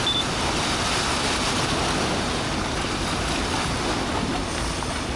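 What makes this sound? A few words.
wind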